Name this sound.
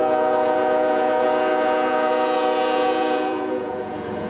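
train horn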